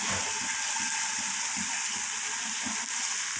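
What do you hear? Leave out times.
Battered cauliflower pakoras deep-frying in hot oil in a karahi: a steady sizzle with many small crackles and pops.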